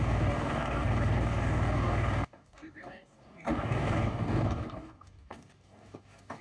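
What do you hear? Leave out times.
Stand-up jet ski engine, which the owner says tends to flood, starting and running.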